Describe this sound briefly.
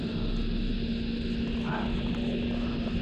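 Bow-mounted electric trolling motor running with a steady hum, with a couple of faint clicks.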